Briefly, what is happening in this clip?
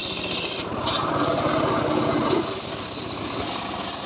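Homemade circular sawmill blade ripping johar (jowar) logs into planks.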